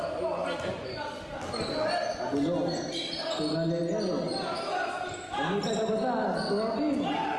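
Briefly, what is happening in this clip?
Basketball game in a large, echoing gym: a ball bouncing on the court amid shouting voices, with sharp knocks throughout.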